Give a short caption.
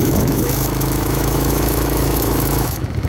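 Quad bike (ATV) engine running while riding over sand dunes.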